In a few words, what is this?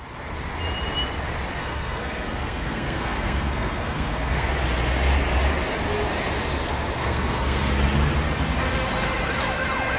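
siren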